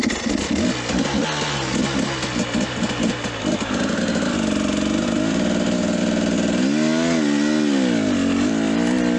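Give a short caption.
Two-stroke 250 cc enduro motorcycle engine (2017 Husqvarna TE 250) revving up and down repeatedly under load on a steep, rough dirt climb, its pitch rising and falling with the throttle.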